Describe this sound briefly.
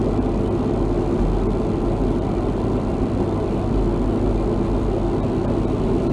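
Air-conditioning unit running steadily: a constant low hum with several steady tones under a smooth rushing noise.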